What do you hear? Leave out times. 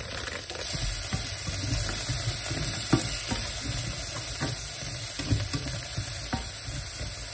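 Carrots and broccoli sizzling in a non-stick frying pan.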